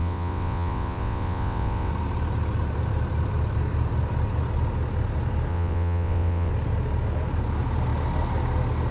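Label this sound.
engine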